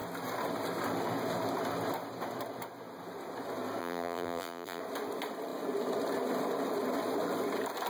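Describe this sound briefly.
A 1¼ horsepower garbage disposal running under a homemade cooler margarita machine, churning ice and margarita mix.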